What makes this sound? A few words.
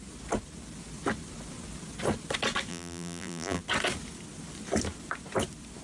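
slime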